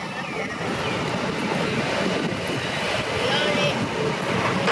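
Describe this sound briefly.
Heavy trucks and a wheel loader running at close range, with scattered knocks and clanks, over indistinct voices.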